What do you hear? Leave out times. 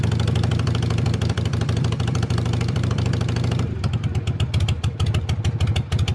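Harley-Davidson Shovelhead V-twin engine being started: a few short bursts first.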